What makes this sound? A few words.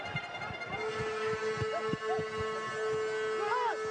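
hooter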